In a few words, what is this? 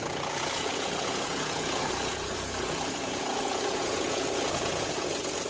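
power saw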